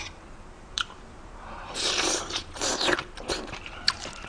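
Crunching and biting on pieces of spicy flower crab, the shell cracking in several loud bursts from about two to four seconds in, after two light clicks near the start.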